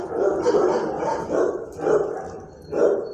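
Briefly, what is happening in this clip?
Dog barking.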